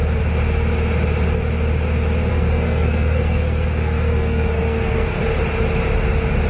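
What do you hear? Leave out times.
A floatplane's piston engine and propeller drone steadily, heard from outside the aircraft in the airflow during a landing approach.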